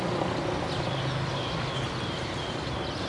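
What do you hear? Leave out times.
Outdoor background noise: a steady low hum like a distant engine or traffic, with faint high chirps now and then.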